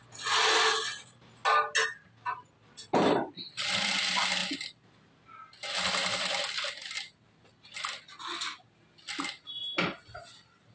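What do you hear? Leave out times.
Sewing machine stitching in several short runs with pauses between, and a few sharp clicks in between the runs.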